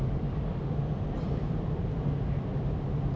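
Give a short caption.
Steady low rumble of city background noise: a constant low hum under an even wash of noise, with no distinct events standing out.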